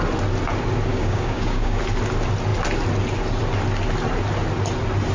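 Hands mixing mutton pieces into a thick yogurt-and-spice marinade in a bowl: soft wet squishing, with a few sharp clicks about a half, two and a half and four and a half seconds in, over a steady low hum.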